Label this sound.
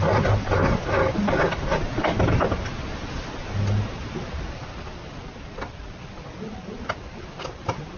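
screwdriver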